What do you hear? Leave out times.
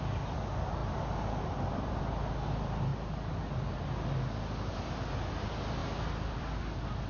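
Road traffic: cars passing on the street beside the walkway, a steady, unbroken rumble that swells a few times as vehicles go by.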